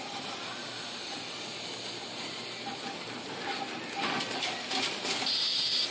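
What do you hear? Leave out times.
SMT assembly machines running: a steady mechanical whir and rattle.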